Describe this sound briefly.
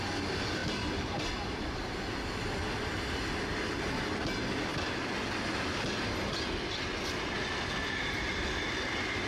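Long-distance passenger coaches rolling past as the train pulls out, a steady rumble with repeated clicks of the wheels passing over rail joints.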